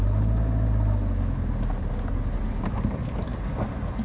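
MGF's mid-mounted four-cylinder engine running at low speed as the car pulls slowly away, a steady low hum heard from the open cockpit.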